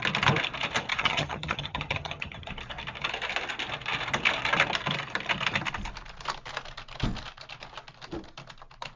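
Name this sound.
keyboard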